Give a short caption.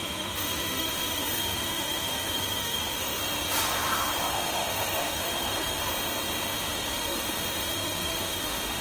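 Brother 217 CNC tapping center running on a test cycle: a steady mechanical hum with several high, even whines, broken by a few sharp clunks.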